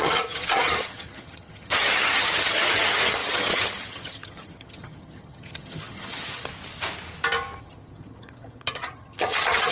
Collège Pons, Perpignan, France - Ramassage des feuilles mortes
L'employé ramasse les feuilles mortes dans la cour à l'aide d'une pelle et d'un râteau et les charge dans son camion.